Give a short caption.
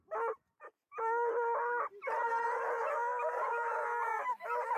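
A pen full of young coonhounds and beagle-mix hounds baying and howling together.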